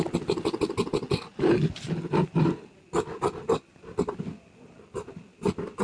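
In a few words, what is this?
scissors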